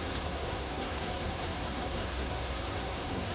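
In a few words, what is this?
spray gun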